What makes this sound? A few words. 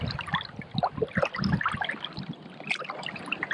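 kayak paddle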